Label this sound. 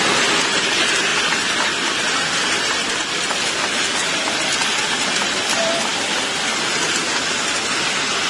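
spark fountain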